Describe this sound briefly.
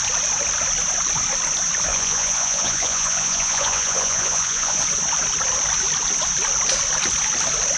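Steady trickling, rushing water, with a steady high-pitched whine throughout and a few faint ticks.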